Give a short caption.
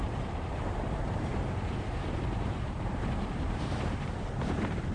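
Wind rushing over the microphone of a GoPro action camera on a moving car, together with the car's road rumble: a steady, loud, low rush that does not change.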